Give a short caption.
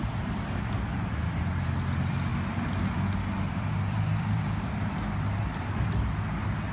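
Freight train's last cars rolling away on the track: a steady low rumble with a hum underneath, no horn.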